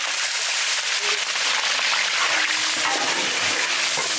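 Large metal cooking pot of foamy water at a rolling boil, sloshing as a long ladle stirs it, with steady crackling throughout.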